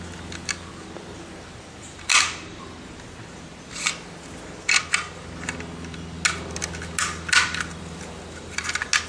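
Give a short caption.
Plastic Lego parts of a brick-built lock clicking and rattling as the mechanism is worked by hand.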